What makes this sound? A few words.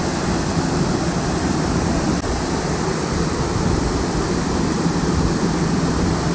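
waterfall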